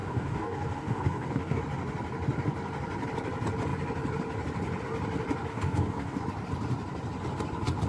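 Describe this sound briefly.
Miniature-railway steam train running along the track, heard from the carriage behind the engine: a steady mechanical running noise with the wheels clicking and clattering on the rails.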